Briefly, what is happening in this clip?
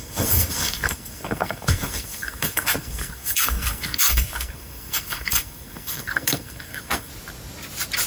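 Cat eating dry kibble: faint, irregular crunches and clicks as it chews.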